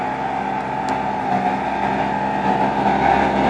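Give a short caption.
Compact tractor's engine running steadily as it pulls a rear rotary tiller through the soil, growing louder as the tractor draws near.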